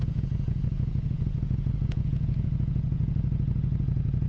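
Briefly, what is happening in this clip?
KTM 1290 Super Duke R's V-twin through a full Akrapovic exhaust system, with a remapped ECU, under way.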